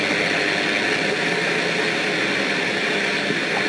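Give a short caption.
Silvia New Wave 7007 radio-cassette recorder's radio hissing with static from its speakers, tuned between stations.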